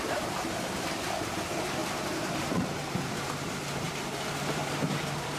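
Steady rushing noise of running water, with a low steady hum joining about two and a half seconds in and a couple of faint clicks.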